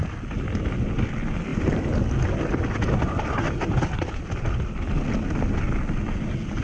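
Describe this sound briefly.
Santa Cruz Heckler mountain bike descending a wet gravel and mud trail at speed: a steady rumble of tyres on the loose surface and rattling of the bike, with a few sharp knocks over bumps, all under wind buffeting a GoPro's microphone.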